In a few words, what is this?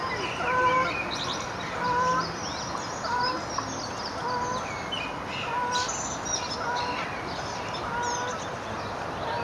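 swan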